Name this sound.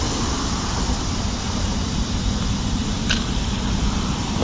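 insects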